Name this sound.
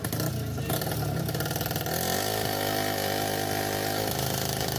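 motorcycle engine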